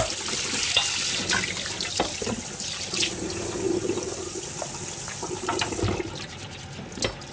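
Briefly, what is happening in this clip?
Kitchen tap running into a stainless steel sink while a plastic cutting board is scrubbed with a sponge under the stream.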